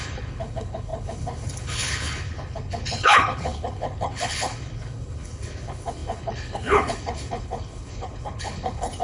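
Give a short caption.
Domestic chickens clucking steadily, with a few short, sharp, loud calls and several brief hissing bursts.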